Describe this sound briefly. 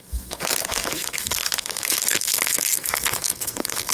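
Foil Pokémon trading-card booster pack wrapper being torn open and crinkled by hand.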